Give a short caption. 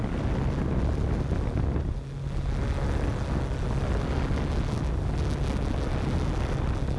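Multirotor drone's motors and propellers running, a steady loud hum under rushing noise, with wind buffeting the microphone.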